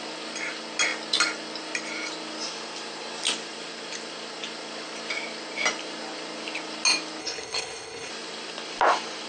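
Metal forks clinking and scraping against dishes as people eat: a handful of separate clinks, the loudest about nine seconds in.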